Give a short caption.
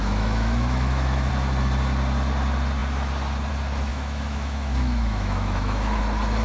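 Komatsu D20P bulldozer's diesel engine running under working load.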